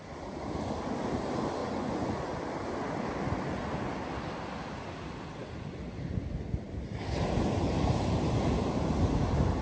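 Ocean surf breaking and washing up onto a sandy beach, with wind buffeting the microphone. The wash grows louder and hissier about seven seconds in.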